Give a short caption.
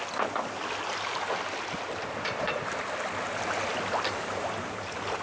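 Water splashing and sloshing against the hull of a small sailing yacht at sea, with wind noise on the microphone and a faint low steady hum underneath.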